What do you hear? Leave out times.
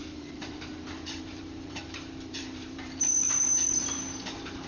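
A collapsible steel accordion gate rattling and clicking as it is handled.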